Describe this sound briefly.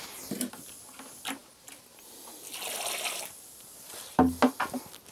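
A steel spade scraping and digging into damp soil and compost on a dirt floor as the pile is turned, in irregular sharp scrapes and knocks.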